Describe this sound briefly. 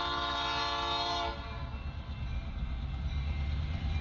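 Air horn of a GTW GP38-2 diesel locomotive sounding for a grade crossing.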